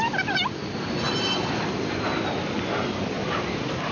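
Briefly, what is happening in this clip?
Steady outdoor background noise of distant traffic.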